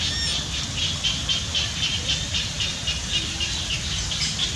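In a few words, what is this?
chirping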